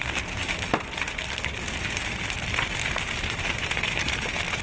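Wooden house burning: fire crackling steadily, with many sharp pops and snaps of burning timber and one loud crack about a second in.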